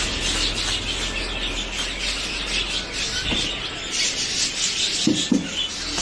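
Powdered supplement mix sliding and rubbing inside a closed plastic bucket as it is tipped and shaken to blend it: a continuous rough hiss. A little past halfway come a couple of sharp clicks, and another near the end, as the snap-on lid is worked off.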